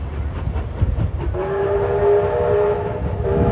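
A moving train's locomotive sounding two long blasts, each a steady chord of several tones together: the first about one and a half seconds in and lasting over a second, the second starting shortly after and still sounding at the end. Underneath runs the low rumble of the train on the track.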